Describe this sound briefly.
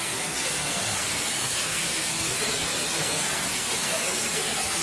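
Heavy monsoon downpour pouring steadily onto the ground, puddles and foliage: a dense, even rush of rain.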